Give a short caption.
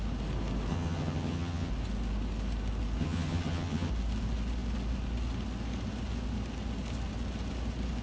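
Car driving on a wet road, heard from inside the cabin: a steady low hum of engine and tyre noise.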